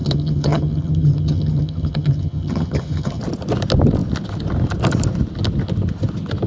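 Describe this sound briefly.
Irregular small clicks and scrapes of a flat-tip screwdriver working at the black plastic locking clip on a seatbelt's electrical connector.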